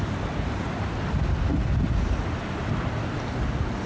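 Wind buffeting the microphone: an uneven low rumble that swells louder between about one and two seconds in.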